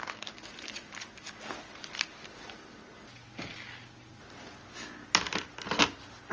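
Rustling and small crinkling handling noises, then two sharp knocks about half a second apart as a calculator is set down on a tabletop, and a short rustle near the end.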